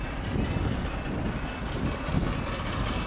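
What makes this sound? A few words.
steam train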